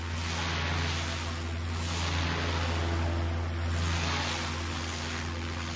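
Pressure washer blasting a jet of water onto a ribbed panel on concrete: a loud, steady hiss of spray over the machine's motor humming, swelling and easing as the lance sweeps. It stops abruptly a little after five and a half seconds in.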